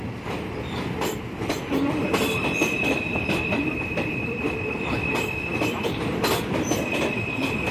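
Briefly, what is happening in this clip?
New York City subway train of R160 stainless-steel cars rolling slowly past, its wheels squealing on the rails in one steady high tone that drops out and comes back several times. Under it runs the rumble of the wheels, with frequent clicks over rail joints.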